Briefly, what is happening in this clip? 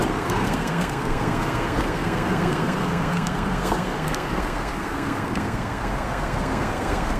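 RC rock crawler (Traxxas TRX-4 Sport chassis) driving through a stream: a steady electric motor and gear whine that rises and falls with the throttle, over water splashing and churning around the tyres.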